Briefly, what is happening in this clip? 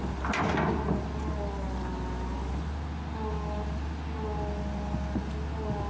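Kobelco SK200 hydraulic excavator working: its diesel engine runs steadily under a hydraulic whine that rises and falls as the boom and bucket move.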